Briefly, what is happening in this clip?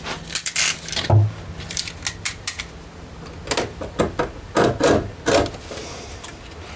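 Sandpaper being handled, slid and cut on a wooden bench: a run of short, scratchy rustles, scrapes and clicks.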